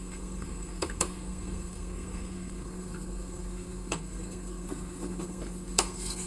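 A metal slotted spoon clicking against the pot about four times, loudest near the end, as bagels are moved in boiling water. Under it runs a steady low hum and a soft even hiss.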